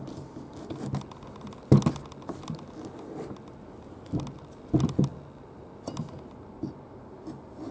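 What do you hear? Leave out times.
Kitchen knife being forced into a whole, hard-skinned kabocha squash: irregular crunches and scrapes as the blade works through the tough rind and flesh, with sharp knocks as the squash and knife rock against the wooden cutting board.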